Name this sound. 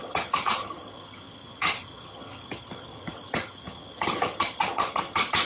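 hand pats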